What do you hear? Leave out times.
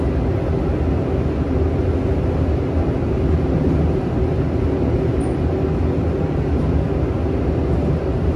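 Steady running noise of a Seoul Subway Line 3 electric train, heard from inside the passenger car as it travels at speed on an above-ground section: a continuous low rumble of wheels on rail.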